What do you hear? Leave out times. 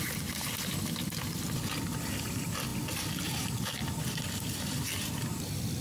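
A hand kneading chopped chili, garlic and salt into raw pig liver on a banana leaf.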